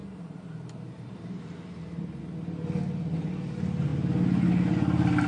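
A low motor hum that grows louder from about halfway through and falls away at the end.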